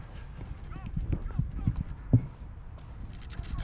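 Wind rumbling on the microphone, with scattered light knocks from handling the plastic airframe; the loudest knock comes a little past halfway.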